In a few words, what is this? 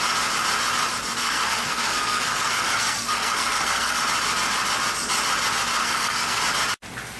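static hiss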